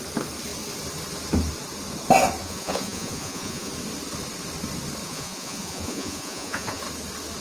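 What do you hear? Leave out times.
Brinjal and onion frying in oil in a steel kadai, a steady sizzle throughout.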